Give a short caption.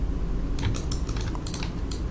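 Irregular clicks of computer keyboard keys and mouse buttons.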